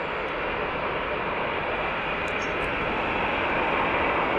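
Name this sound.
jet engine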